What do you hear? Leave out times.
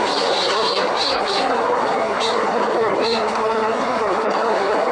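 Wind rustling through bamboo leaves, a steady rushing.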